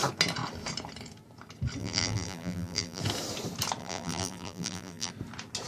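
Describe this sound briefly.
A pug eating dry kibble very fast from its food bowl: a continuous, irregular run of crunching and clicking as it chews, with kibble and teeth clattering against the bowl.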